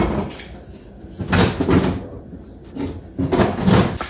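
Seasoning containers handled over a stainless steel salad bowl: a sharp knock at the start and another near the end, with short rustling, scraping bursts in between.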